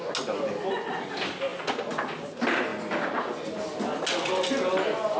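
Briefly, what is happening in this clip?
Sharp clacks of a foosball being struck and rods knocking on a Rosengart table during a rally, about six irregular hits, over background chatter.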